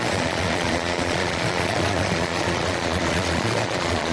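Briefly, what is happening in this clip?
Small clear creek rushing over rocks and through small cascades: a steady, even rush of flowing water.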